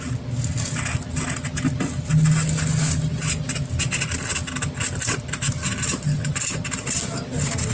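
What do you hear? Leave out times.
Light scraping, tapping and clicking against a round metal cake pan as a steamed cake is worked loose from it.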